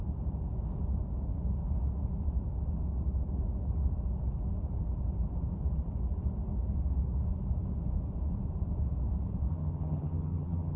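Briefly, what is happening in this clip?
Steady low rumble of a moving road vehicle heard from inside the cabin: engine and tyre noise, even throughout, with no sharp events.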